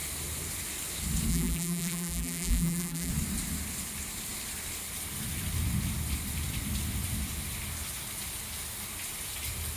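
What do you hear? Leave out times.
Heavy rain pouring steadily.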